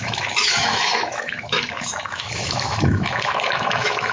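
Drumstick-and-potato curry boiling hard in a steel kadhai, bubbling and steaming.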